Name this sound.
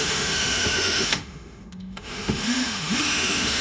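drill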